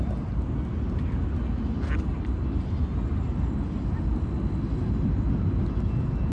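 Steady low outdoor rumble, strongest in the bass, with a faint short higher sound about one and a half seconds in.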